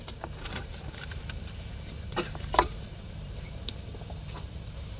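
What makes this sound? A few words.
clicks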